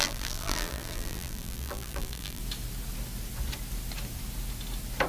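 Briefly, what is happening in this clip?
Pencil making short marks on paper at a desk, with scattered light clicks and scratches, over a steady low electrical hum.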